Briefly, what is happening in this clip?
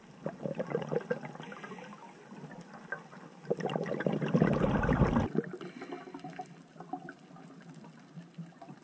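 Scuba regulator exhaust bubbles heard underwater.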